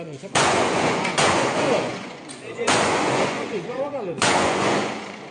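Four handgun shots at an uneven pace, each one sudden and loud and trailing off in a long echo.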